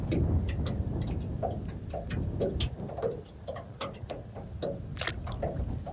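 Fishing reel clicking at about three clicks a second as line is reeled in, with one louder click a little past the middle. Low wind rumble on the microphone sits underneath.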